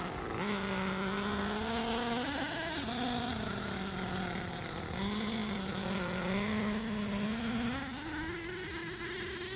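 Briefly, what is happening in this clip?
HPI Savage nitro RC truck's small two-stroke glow engine running under throttle.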